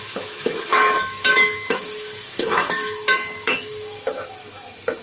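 Sliced onions sizzling as they brown in hot oil in a steel pot, stirred with a metal spoon that knocks against the pot about eight times, each knock ringing briefly. The sizzle grows fainter near the end.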